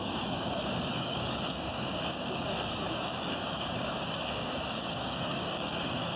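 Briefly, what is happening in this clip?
Steady rush of a forest creek and a waterfall splashing into a narrow rock gorge.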